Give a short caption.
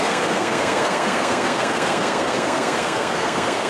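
Steady rushing of river water over rocky rapids, slowly fading out.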